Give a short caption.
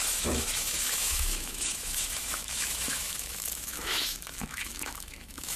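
Disposable plastic glove crinkling as a hand tears apart sauced fried chicken (yangnyeom chicken), with crunching and chewing close to the microphone: many small scattered clicks and rustles.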